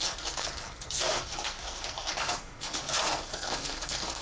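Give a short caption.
Foil packs of football trading cards and the cards themselves being handled, crinkling and rustling in a series of short, irregular scratchy sounds.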